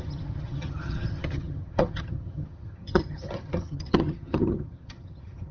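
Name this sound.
engine bay parts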